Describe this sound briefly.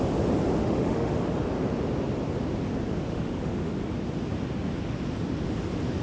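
Large ocean waves breaking and surf churning: a steady rush of water, deepest and strongest in the low end, that swells and eases a few times.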